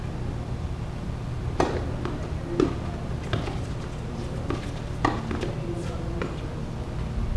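Tennis balls being struck by racquets and bouncing during a doubles rally: a string of sharp pops roughly a second apart.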